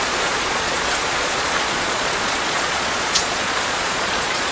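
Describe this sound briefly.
Steady rain falling, an even hiss.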